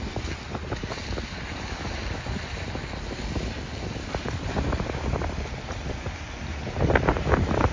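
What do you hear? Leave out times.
Wind buffeting a phone's microphone from a moving car, over the road noise of tyres on wet tarmac.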